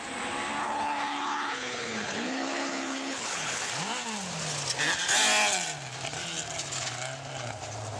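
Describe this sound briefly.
Classic rally car engines revving hard as the cars pass on a gravel stage, climbing in pitch and dropping back again and again as they change gear.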